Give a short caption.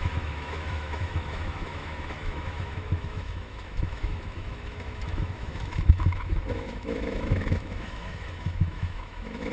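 Off-road dirt bike engine running under way on a rough trail, heard from on the bike, its revs rising and falling. Several sharp knocks cut through as the bike jolts over bumps.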